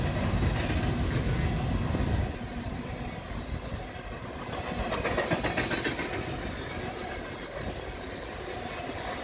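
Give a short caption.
Freight train of coal gondola cars rolling past close by.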